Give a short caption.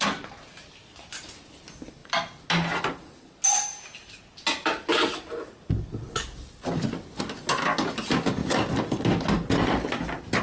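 Irregular plastic and metal clicks and rattles of cables and green plastic parts being handled and pulled inside a Dell OptiPlex GX280's steel desktop case, with short pauses between.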